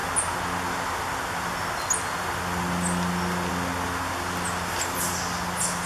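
Scattered thin, very high, short call notes of small songbirds, about eight of them, with a few in quick succession about four and a half to five and a half seconds in. Under them runs a steady low mechanical hum.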